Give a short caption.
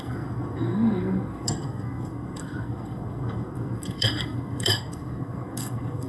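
Metal fork and spoon clinking and scraping against a ceramic plate while cutting up a boiled egg and scooping rice, with a few sharper clinks.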